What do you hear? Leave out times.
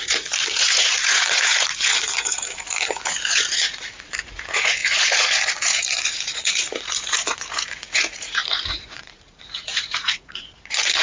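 Clear plastic bags crinkling and rustling as strips of small zip-lock bags of diamond-painting drills are handled and packed into a larger plastic bag. The noise comes and goes.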